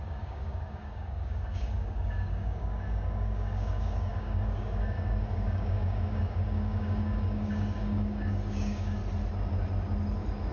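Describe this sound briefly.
Diesel freight trains passing close by: a Union Pacific locomotive and a Canadian Pacific unit rumble past, their wheels clicking over the rail joints.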